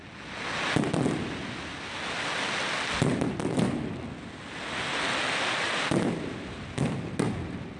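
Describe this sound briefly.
Fireworks display: a rapid series of aerial shell bursts, some bangs in quick pairs and triples, with stretches of crackling hiss between them.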